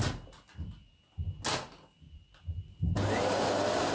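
A few clicks and knocks as the upright vacuum is handled, then about three seconds in its motor switches on, spinning up briefly before running with a steady rush of air.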